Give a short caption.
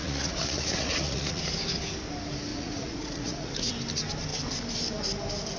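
Sheet of origami paper rustling and crinkling in the hands as it is creased and folded.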